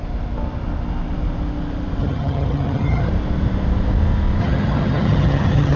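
Motorcycle riding along, its engine mostly buried in heavy wind rumble on the camera microphone; the bike is a Triumph Tiger 900 Rally with a three-cylinder engine.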